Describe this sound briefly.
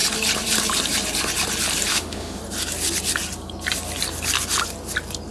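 A rusty padlock being scrubbed with a steel wool pad under water in a tub of murky electrolysis solution: splashing, dripping and scratchy rubbing strokes.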